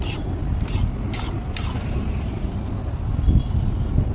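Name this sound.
spoon in bowl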